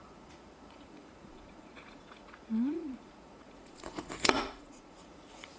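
A person eating at a table: quiet chewing, a short hummed 'mm' that rises and falls about three seconds in, then a quick cluster of clinks of cutlery against dishes at about four and a half seconds.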